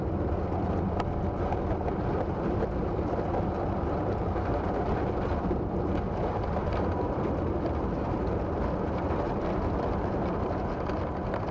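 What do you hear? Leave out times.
Jabiru J430's air-cooled six-cylinder engine and propeller droning loudly inside the light aircraft's cockpit, mixed with rushing air.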